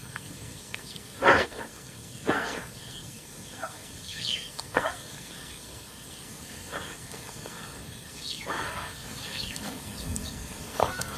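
A sick adolescent lion retching and gagging in short, rough heaves, the loudest two about one and a half and two and a half seconds in and weaker ones every second or two after, with birds chirping in the background. The sickness may come from eating rotten hippo or from emotional upset.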